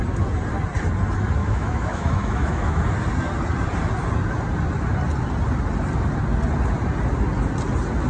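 Steady city traffic noise from cars and motor scooters driving along a busy avenue: a continuous low rumble without distinct events.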